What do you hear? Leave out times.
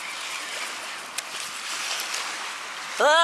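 Steady rushing noise of wind and sea water.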